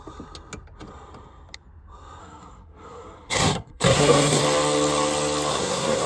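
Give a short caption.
Hand ratchet with an extension clicking in short spells as an airbag mounting bolt is loosened.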